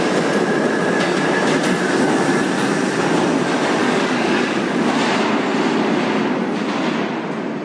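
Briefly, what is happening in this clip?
New York City subway train running past the station platform.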